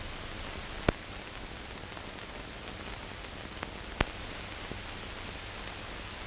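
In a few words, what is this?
film hiss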